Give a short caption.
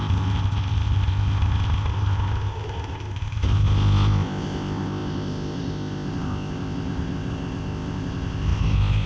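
Tractor's diesel engine running steadily, its revs shifting several times.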